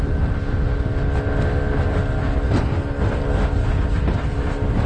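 Boat's outboard motor running steadily under way, a constant engine drone over a low rumble.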